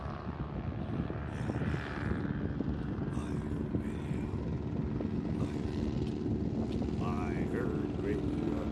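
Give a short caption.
An aircraft passing overhead.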